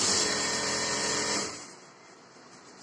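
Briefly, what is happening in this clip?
Electric sewing machine running in two brief bursts.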